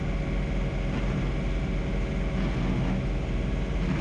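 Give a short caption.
John Deere 3046R compact tractor's three-cylinder diesel engine running steadily under working load while snowblowing, its snowblower working.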